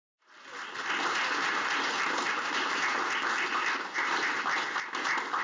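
Audience applauding, fading in about half a second in and then going on steadily.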